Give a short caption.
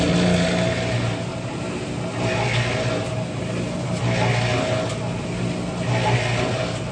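Harbor Freight electric cement mixer running with a steady hum while wet concrete churns in the turning drum.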